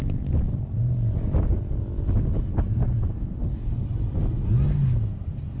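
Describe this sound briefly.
Pickup truck engine running at low revs, its note swelling and easing a few times as the truck crawls over concrete pipes, with wind buffeting the microphone.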